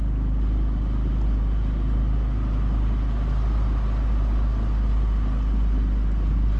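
Small boat's outboard motor running steadily, a constant hum over a deep low rumble.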